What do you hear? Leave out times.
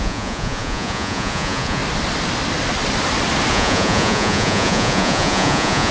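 Heavy storm surf breaking and washing up a sand-and-pebble beach, a loud continuous rush that swells and eases as the waves come in, with wind buffeting the microphone.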